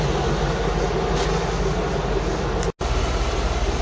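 GMC pickup truck's engine idling steadily, heard close by. The sound cuts out for an instant about three seconds in.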